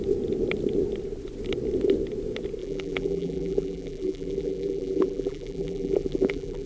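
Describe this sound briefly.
Muffled underwater noise picked up by a camera under the sea surface while snorkelling, a steady low rumble with irregular sharp clicks and pops scattered through it.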